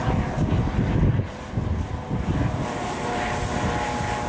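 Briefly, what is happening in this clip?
Eurocopter AS365 Dauphin rescue helicopter flying past: steady rotor chop with a thin whine over it.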